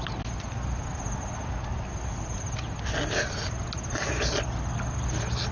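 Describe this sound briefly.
Insects trilling steadily in a high, finely pulsing drone.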